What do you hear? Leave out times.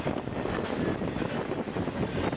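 Double-stack intermodal container cars rolling past at speed: a steady rumble of steel wheels on rail, with a quick, irregular clicking of wheels over rail joints and a faint high wheel squeal.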